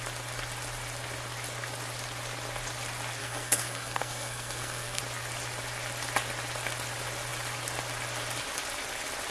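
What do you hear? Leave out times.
Eggs cooking in the tomato sauce of a shakshuka in a pan, a steady sizzle and crackle. Now and then a sharper pop or spit cuts through.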